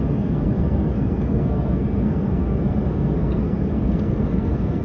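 Steady low drone of a passenger jet in cruise, heard inside the cabin: engine noise and rushing air, even and unbroken.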